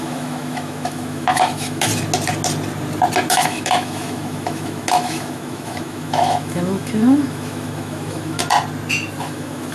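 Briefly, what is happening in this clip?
A metal spoon scraping and clinking against a plastic cup and a ceramic plate while spooning out thick chocolate sauce, giving irregular sharp clicks and taps over a steady low hum.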